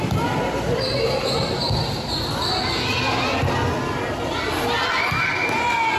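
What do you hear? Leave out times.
Volleyball being struck during a rally in a large, echoing gym.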